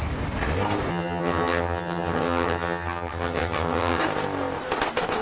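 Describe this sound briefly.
BMW M2's turbocharged straight-six with its exhaust valves open: a deep steady idle.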